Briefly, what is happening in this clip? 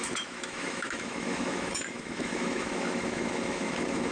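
Hand tools clicking and tapping on the Zamboni 546's blade-shaft hardware.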